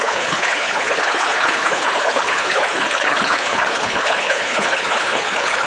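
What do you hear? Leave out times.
Shallow creek running over pebbles and gravel: a steady rush and trickle of water.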